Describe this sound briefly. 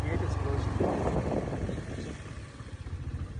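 Motorcycle engine running while riding.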